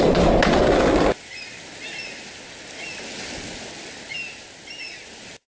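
Skateboard wheels rolling, with one sharp click, cutting off suddenly about a second in. Then faint outdoor ambience with short bird chirps now and then.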